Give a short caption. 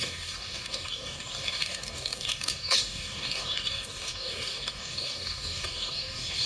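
Gray langurs rummaging in cardboard boxes of tomatoes and eating: faint rustling and ticking over a low steady hum.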